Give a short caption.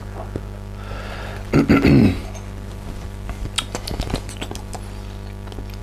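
A glass pipette and a small ceramic water jug clinking and knocking on a tabletop.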